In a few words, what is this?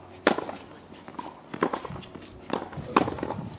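tennis ball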